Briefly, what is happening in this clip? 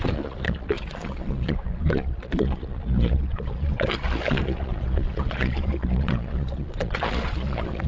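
Small waves slapping and knocking irregularly against the hull of a drifting Sea-Doo GTX jetski, with wind buffeting the microphone.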